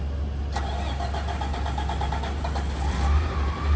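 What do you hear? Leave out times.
Garbage truck pulling away and accelerating.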